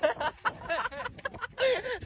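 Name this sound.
laughter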